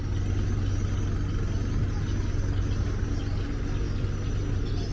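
Steady low drone of a river passenger boat's engine under way, with the hiss of water rushing past the bow.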